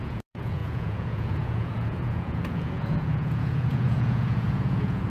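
Steady low outdoor rumble, broken by a brief total dropout about half a second in.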